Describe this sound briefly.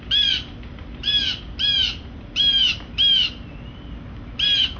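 Blue jay giving short harsh jeer calls over and over, often two or three in quick succession with brief gaps between groups. These are scolding calls aimed at a cat.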